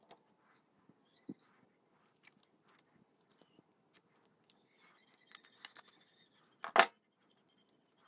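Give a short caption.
Small crinkles and clicks of foil wrapping being peeled and pinched off a vape battery with fingers and pliers.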